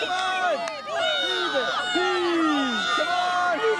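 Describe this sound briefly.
Crowd of spectators, many of them children, shouting and cheering encouragement to a tug-of-war team, with many high voices overlapping.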